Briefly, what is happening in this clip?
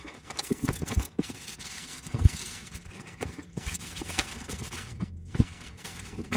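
Irregular scraping, knocking and rustling as old wax is scraped and wiped off a toilet's closet flange and the tile floor around it, with a plastic trash bag being handled.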